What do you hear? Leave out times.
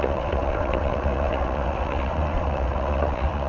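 A steady low engine rumble.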